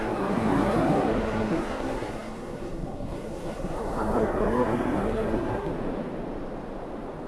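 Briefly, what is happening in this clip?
Sea waves breaking and washing up a sandy beach.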